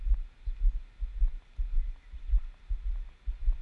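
Dull low thuds of walking footsteps, picked up through a body-carried GoPro action camera, about two a second in a steady rhythm.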